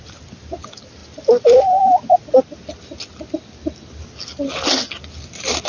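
A chicken gives a wavering cluck lasting about a second, a second in, followed by a few short soft clucks. Near the end come two brief crunching rustles in the dry leaf litter as the chickens scratch and peck at scraps.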